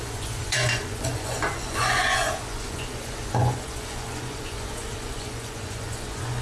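A metal spoon knocking and scraping against a pan and plate while the cooked fish curry is served: a sharp knock about a second in, a few light clicks, a short scrape at about two seconds, and another knock a little later, over a steady low hum.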